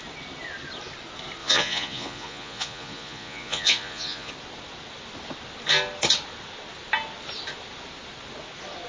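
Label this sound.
rooster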